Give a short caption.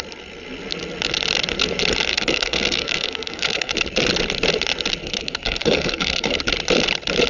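Mountain bike riding down a dirt forest trail, heard from a camera mounted on the bike: a steady rush of tyre-on-dirt noise with constant rattling and knocks as the bike goes over roots and bumps.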